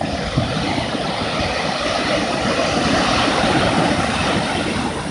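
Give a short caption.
A sea wave breaking and washing in.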